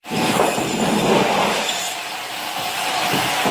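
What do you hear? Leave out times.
Meat band saw running and cutting through frozen bluefin tuna loins, a steady harsh whirring hiss of blade and frozen flesh.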